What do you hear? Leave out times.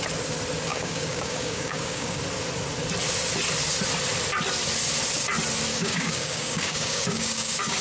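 Sliced onions and green chillies sizzling in oil in a large metal pot while ginger-garlic paste is stirred in, the metal ladle scraping and knocking against the pot.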